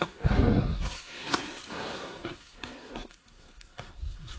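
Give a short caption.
Mountain bike descending a rough forest trail: steady rolling noise and rattle from tyres and bike.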